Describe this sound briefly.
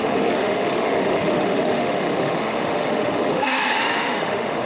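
PATCO Speedline rapid-transit train running steadily on the rails.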